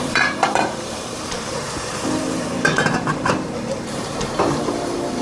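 Wooden chopsticks clicking against a thin aluminium pot as soybean sprouts are tossed, over a steady sizzle of the sprouts cooking in perilla oil with little water. About three seconds in come a few more clinks as the aluminium lid goes back on the pot.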